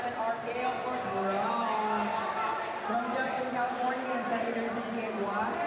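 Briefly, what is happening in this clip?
Background voices: several people talking at once in a crowded hall, with no clear words.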